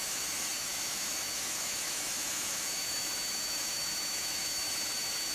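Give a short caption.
The Rolls-Royce Conway turbofans of a Handley Page Victor K2 running steadily on a ground run: a loud, even jet rush with a steady high-pitched whine.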